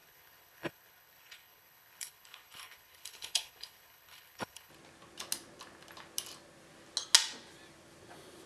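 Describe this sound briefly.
Key sliding into and out of a Métalux euro-profile pin-tumbler lock cylinder.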